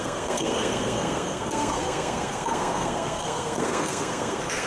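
Tennis balls knocking on hard courts about once a second, with short squeaks of shoes, echoing in a large indoor tennis hall.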